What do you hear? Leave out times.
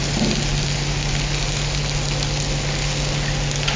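Beef slices sizzling steadily as they shallow-fry in ghee in a hot pan.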